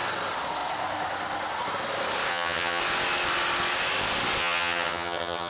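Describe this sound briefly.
Yamaha XT660R's 660 cc single-cylinder engine running through its stock exhaust, revved with the throttle.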